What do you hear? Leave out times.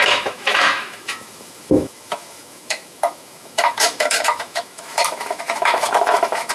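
Restored Doepke Jaguar XK120 toy car's steering being worked by hand: light metal clicks and rattles from the wheel and linkage, in three runs with short pauses between.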